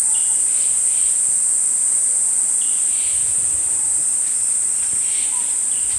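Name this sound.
insects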